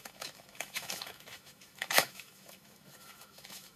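Paper instruction leaflet crinkling and rustling as it is handled, with scattered small rustles and one sharper crinkle about two seconds in.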